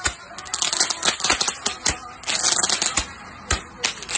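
Handheld roman candle firing: sharp pops, one for each ball launched, about every second, with stretches of fizzing hiss and crackling between them.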